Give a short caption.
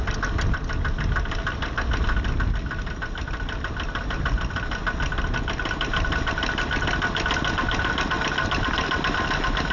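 Kubota ZT155 single-cylinder diesel engine on a two-wheel walking tractor, chugging steadily with a fast even beat of firing strokes as it pulls a loaded trailer through mud.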